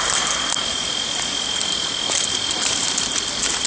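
A cricket singing a steady, unbroken high-pitched trill, with a few faint clicks over it, the loudest about three quarters of a second in.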